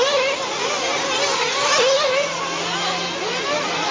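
Several 1/8-scale nitro RC truggy engines racing, their buzzing whines rising and falling over one another as the trucks accelerate and back off around the track.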